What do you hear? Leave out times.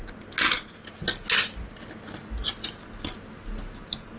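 Plastic blister packaging of a laptop memory module being handled and opened: a few sharp plastic clicks and crackles.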